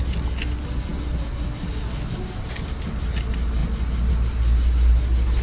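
A steady, high insect chorus, trilling with a fast, even pulse. A low rumble sits underneath and grows louder in the second half, with a few faint clicks.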